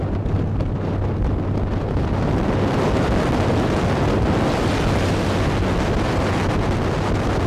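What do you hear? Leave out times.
Long-tail boat engine running steadily at speed, a constant low drone, under wind buffeting the microphone and water rushing past the hull.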